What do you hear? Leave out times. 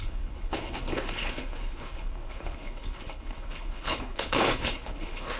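Padded plastic mailer crinkling and rustling as it is handled and slit open with a utility knife, with a couple of sharper, louder crackles along the way.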